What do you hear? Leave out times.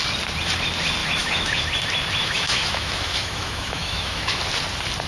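Footsteps and rustling of people moving through dense brush and leaves.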